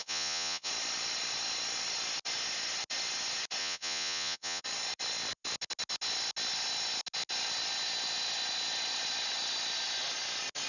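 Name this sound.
impact wrench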